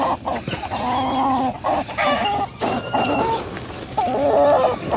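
Chickens clucking and calling, a string of repeated pitched calls one after another, the loudest about four seconds in.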